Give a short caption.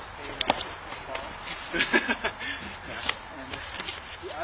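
Several sharp hand slaps from two people sparring in play.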